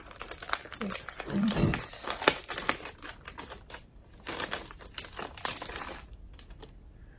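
Packaging crinkling and rustling as a set of cards is unwrapped by hand, in two spells of a few seconds each.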